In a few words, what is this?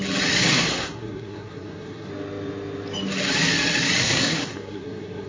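sewing machine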